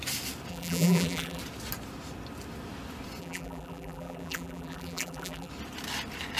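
A man chewing a large mouthful of sandwich, with faint scattered mouth clicks. About half a second in comes a short, loud hummed "mmm" whose pitch bends.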